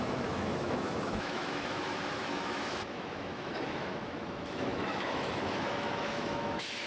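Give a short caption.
Steel mill machinery running: a steady heavy rumble and clatter of steel being handled and hot-rolled, changing abruptly several times.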